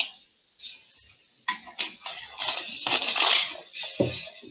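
Irregular clicks and rustling coming over a video call's audio, with silent gaps between them; the sounds come thicker and louder from about two seconds in.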